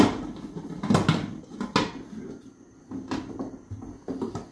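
Metal pressure cooker lid being set on the pot and twisted shut: a series of clanks and knocks, loudest at the start and getting fainter.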